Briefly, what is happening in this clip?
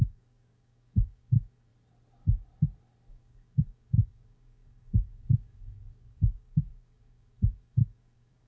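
Heartbeat beating in a steady lub-dub rhythm over a low steady hum.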